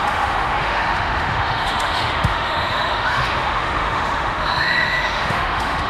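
Indoor volleyball hall din: a steady wash of players' voices and volleyballs being hit and bouncing across many courts, with one sharp smack of a ball about two seconds in.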